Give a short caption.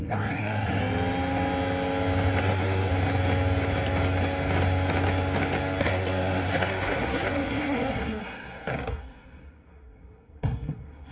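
Electric hand mixer switched on with a click, its motor rising to a steady whine as the beaters whisk a bowl of batter.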